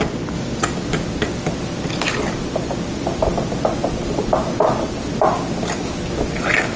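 Gloved hands kneading butter cookie dough in a glass bowl to work in red food coloring: faint, scattered small clicks and taps, with a few louder ones a little past the middle.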